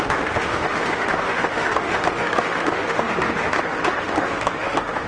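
Audience applauding: dense clapping that starts at once and dies away near the end.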